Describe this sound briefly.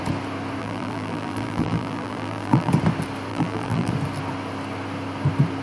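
Typing on a computer keyboard in several bursts of quick keystrokes, over a steady low hum.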